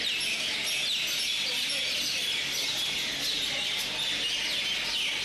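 Mynas calling together in a dense, steady chatter, with many short falling chirps repeating over and over.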